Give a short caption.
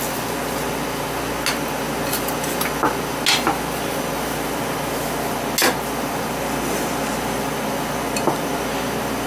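A small ceramic dish handled on a wooden board: a few scattered knocks and taps.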